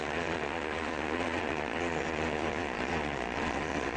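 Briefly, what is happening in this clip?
A car driving along a road: a steady, loud rush of engine and tyre noise.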